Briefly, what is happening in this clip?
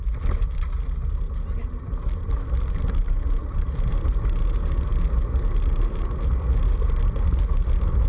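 Dog scooter rolling fast over a gravel and dirt forest track: a steady loud rumble from the tyres on the track, mixed with wind buffeting the handlebar-mounted camera's microphone.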